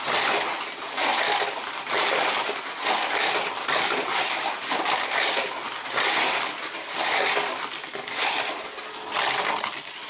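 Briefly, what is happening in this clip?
Battery-powered toy race cars, a Hot Wheels Sizzlers and a Corgi Rockets, running laps around a plastic track.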